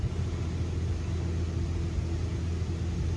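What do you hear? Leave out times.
Low steady rumble and hum inside a car's cabin in a WashWorld Razor touchless automatic car wash, between spray passes.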